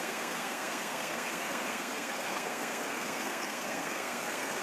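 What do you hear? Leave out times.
Rocky stream rushing over stones and small rapids, a steady, unbroken water noise.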